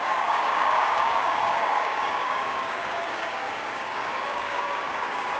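Audience applauding after a stand-up set, strongest about half a second in and easing off slightly.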